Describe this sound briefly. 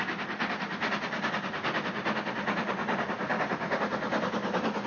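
Midland Railway 4F 0-6-0 steam locomotive No. 43924 working a passenger train.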